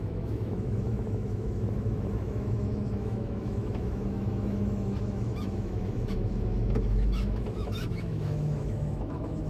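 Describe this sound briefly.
Front end loader's diesel engine running steadily, heard from inside the cab.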